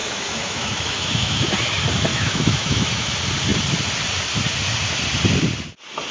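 Waterfall rushing steadily, a constant wash of falling water. The sound cuts out for an instant about six seconds in, then carries on as before.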